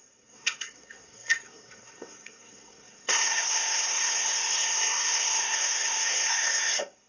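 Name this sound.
air ratchet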